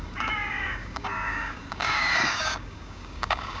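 A crow cawing three times, each harsh caw about half a second long, the third the loudest. Underneath is a low hiss from an AM pocket radio sweeping through stations as a spirit box.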